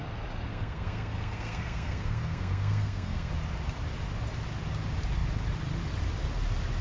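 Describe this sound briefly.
Steady wash of rain and traffic noise on a wet city street, with wind rumbling on the microphone.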